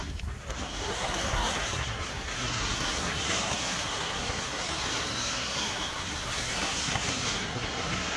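Wind buffeting an action camera's microphone, with the steady rush of water from a kiteboard skimming across shallow water.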